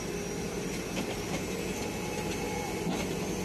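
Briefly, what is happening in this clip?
Crane engine running steadily while the girder is lowered into place.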